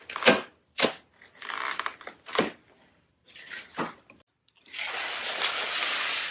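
Plastic wrapping and foam packing rustling and crinkling as a porch bench is unpacked from its box, with several short, sharp clicks. From about four and a half seconds in comes a longer, steady scraping rustle as the bench is lifted from its foam and plastic.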